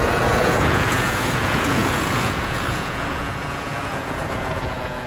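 Dirt bike engine running, its sound growing about half a second in and then fading steadily, under a rushing, wind-like noise.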